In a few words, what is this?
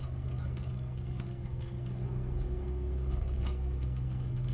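shim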